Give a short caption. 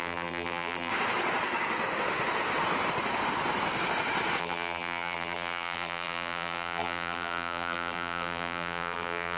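Locomotive-hauled passenger train passing close at speed, its coaches' wheels rumbling and clattering over the rails.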